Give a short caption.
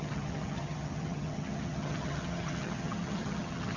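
Diesel engine of a passing general cargo ship running steadily, a low hum with several steady tones, mixed with wind on the microphone and the wash of water.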